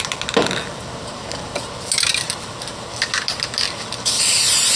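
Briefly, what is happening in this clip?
Aerosol spray paint, Rust-Oleum American Accents, hissing from the can in long runs. The runs are broken by three pauses.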